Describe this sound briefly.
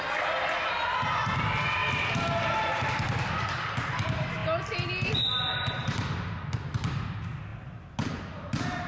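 Volleyball play in an echoing gym: repeated ball hits and thuds, and players calling out.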